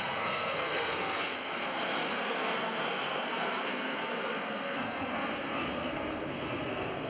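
Gulfstream G280 business jet's twin turbofan engines at climb power, a loud steady jet noise as it departs and banks away, with a whine that sweeps down in pitch over the first few seconds.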